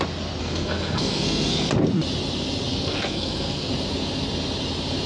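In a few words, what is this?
truck door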